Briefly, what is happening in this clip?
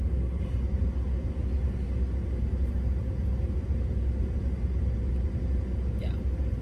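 Steady low rumble inside a car's cabin, even in level throughout, with short snatches of faint speech now and then.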